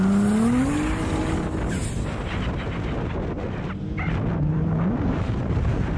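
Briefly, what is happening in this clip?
Drift car's engine revving hard during a slide, its pitch climbing again and again and holding near the top of the revs, with tyres squealing, heard from inside the car.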